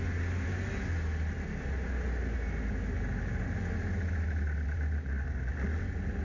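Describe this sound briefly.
1989 Yamaha Phazer snowmobile's two-stroke engine running steadily at about half throttle while the sled travels across snow, its pitch wavering slightly with no big revs or drops.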